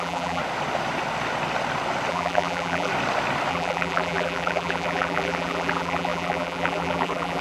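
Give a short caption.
Vintage motor runabout running at speed on calm water: a steady engine note under a loud, even rush of wake and spray.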